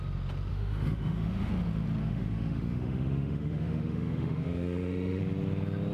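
2015 Yamaha FZ-07's 689 cc parallel-twin engine, fitted with an Akrapovič exhaust, pulling as the bike accelerates in gear. Its pitch rises steadily from about a second in.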